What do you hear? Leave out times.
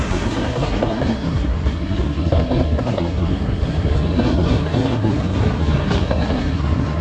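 Freight train of loaded tank cars rolling past, steel wheels clicking over rail joints in a repeating clickety-clack over a steady rumble.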